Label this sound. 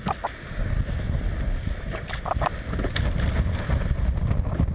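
wind and spray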